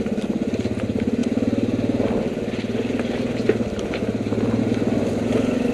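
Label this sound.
ATV engine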